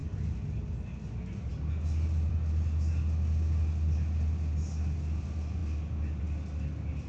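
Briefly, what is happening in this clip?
Cabin sound aboard a Volvo B7RLE bus, its rear-mounted six-cylinder diesel running with a low drone as the bus drives.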